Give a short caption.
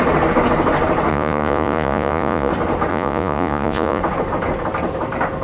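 BB 67400 diesel locomotive's V16 diesel engine running down as it is shut off.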